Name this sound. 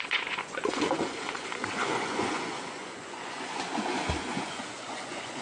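water splashing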